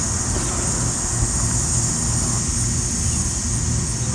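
Steady, high-pitched chirring of insects in the background, with a faint low hum. A single brief click sounds at the very start.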